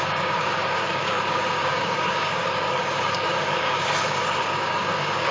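Whole octopus searing on high heat in a stainless steel pot with no water added, a steady sizzle over a steady hum.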